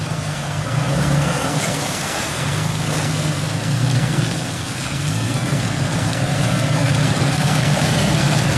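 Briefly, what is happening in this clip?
Engine of a 4x4 off-road vehicle running at low speed on a dirt trail: a low drone that swells and eases, over a steady rushing noise.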